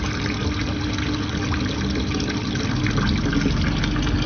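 Water splashing steadily into a turtle tub from a submersible pump's return pipe, with a low steady hum underneath.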